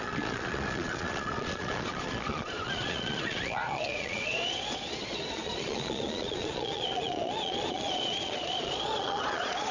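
Electric motor and drivetrain of a two-wheel-drive Traxxas Slash R/C car whining as it drives through soft snow on zip-tie snow chains, the whine rising about three seconds in and then holding high and wavering, over the hiss of snow thrown up by the wheels.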